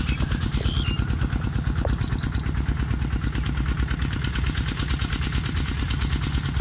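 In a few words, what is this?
tractor engine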